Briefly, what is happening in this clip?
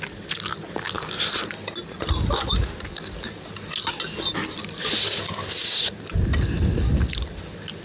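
Eating spicy soupy Maggi instant noodles: several loud slurps of noodles and broth, wet chewing, and a metal spoon and fork clicking against a ceramic bowl.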